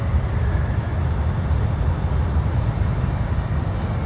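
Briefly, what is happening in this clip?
Steady low rumble of city traffic.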